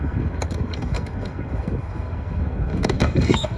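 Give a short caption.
Steady low rumble of wind buffeting the microphone.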